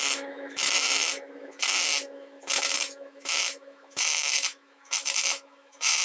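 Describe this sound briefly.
MIG welder laying short stitch welds on the sheet-steel floor tunnel of a 1968 VW Beetle, with the welder turned down low.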